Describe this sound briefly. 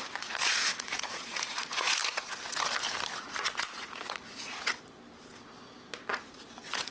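Cardboard box and inner packaging being handled and opened by hand: rustling, scraping and many small clicks and taps.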